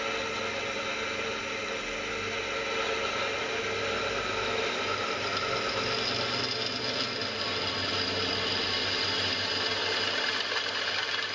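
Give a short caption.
Pillar drill running and boring a hole through square metal tubing.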